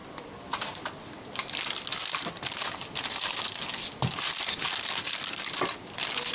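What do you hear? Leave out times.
Baking paper crinkling and rustling under a wooden rolling pin as dough is rolled out between two sheets, with a few sharp knocks.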